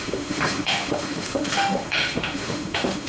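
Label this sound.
stirring pot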